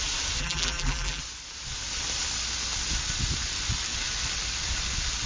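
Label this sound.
frying bacon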